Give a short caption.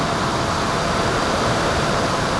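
Onboard audio from an FPV Penguin model airplane in flight.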